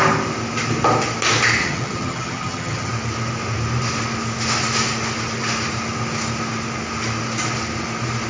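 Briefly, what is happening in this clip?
Metal fork and flat turner knocking and scraping on a large round metal griddle at irregular intervals, over a steady low hum.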